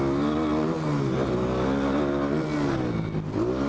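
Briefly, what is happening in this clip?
Honda CRF230F's air-cooled single-cylinder four-stroke engine under hard riding, revs rising and falling over and over as the throttle is opened and closed.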